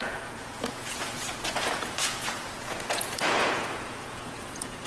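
Scattered taps, clicks and knocks, the loudest a sharp knock at the very start, with a short rustling hiss about three and a half seconds in.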